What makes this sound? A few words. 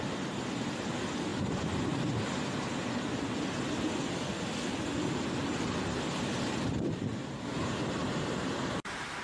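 wind and rain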